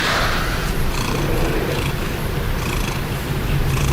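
Domestic cat purring faintly while being stroked by hand.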